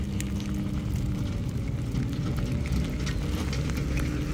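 Small open wood fire crackling with sparse light ticks and pops, over a steady low rumble with a faint hum.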